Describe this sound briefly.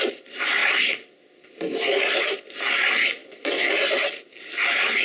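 Wooden hand plane taking repeated shavings along a groove in a board.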